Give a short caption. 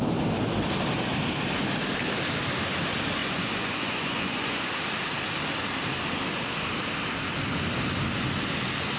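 Thunder rolling in long low rumbles.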